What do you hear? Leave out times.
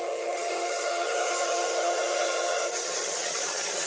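Black Hills Central Railroad No. 110 steam locomotive's chime whistle, sounding a chord of several notes in two long blasts.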